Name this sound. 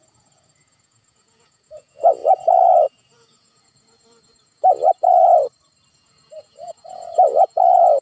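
dove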